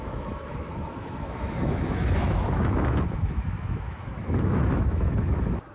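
Wind buffeting the microphone of a camera carried on a moving bicycle: a loud, rumbling roar that swells twice, about two seconds in and again near the end, then cuts off abruptly.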